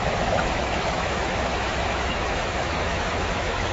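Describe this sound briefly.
Shallow river water flowing steadily over rocks and stones.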